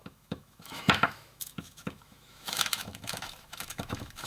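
Kitchen knife cutting through a small chocolate-coated candy ball on a plastic cutting board: irregular sharp clicks and taps of the blade against the board and the hard chocolate shell, with brief crackles.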